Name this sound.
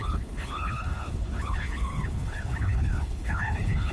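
game call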